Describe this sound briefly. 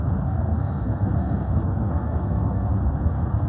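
Steady low hum and rumble of distant industrial plant noise carrying over the trees, under a constant high drone of crickets and a few faint bird chirps.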